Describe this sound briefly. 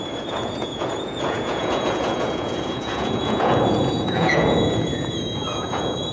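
Freight train of covered hopper cars rolling slowly past while braking to a stop, the steel wheels giving a high, steady squeal over the rumble of the cars.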